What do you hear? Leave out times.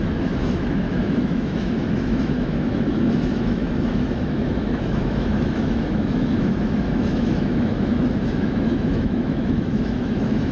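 Freight train of empty coal wagons rolling past, a steady rumble of wheels on rail with occasional faint clicks over the rail joints.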